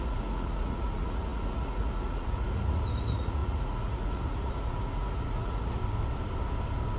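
Pickup truck engine idling steadily, left running to recharge its battery.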